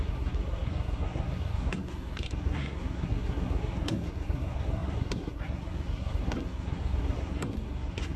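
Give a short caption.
Universal U445 DT tractor's diesel engine running steadily as it drives a tractor-mounted log splitter. Wood cracks and splits several times as logs are forced apart on the splitter.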